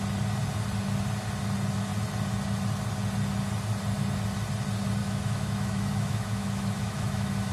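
Hydraulic excavator's diesel engine running steadily, a low, even drone with no revving.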